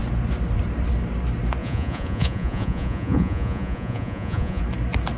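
Board-game cards being handled and sorted by hand: quiet sliding and tapping of card stock with a few soft clicks, over a low steady room hum.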